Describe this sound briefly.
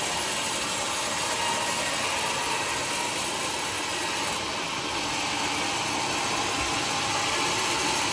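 Homemade band sawmill running, its blade cutting lengthwise through a teak log with a steady mechanical whir and hiss.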